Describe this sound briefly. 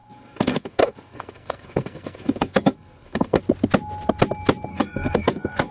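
Heavy hammer pounding on a snowmobile's aluminium chassis to straighten it, rapid blows in bursts with short pauses, the metal ringing faintly between strikes.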